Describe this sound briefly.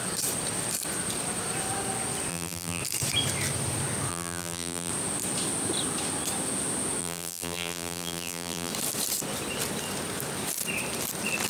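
Moringa leaves being stripped from their thin stems by hand onto a cloth: scattered sharp clicks and crackles of leaves and stems.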